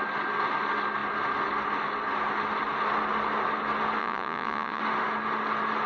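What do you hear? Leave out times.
A Jeep driving at a steady speed: an even whir of tyre, wind and engine noise with a constant low hum underneath, not changing in pitch or level.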